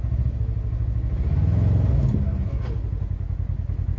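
Side-by-side UTV engine running steadily as it drives along a dirt trail, picking up a little about halfway through and easing off again, with a few light rattles.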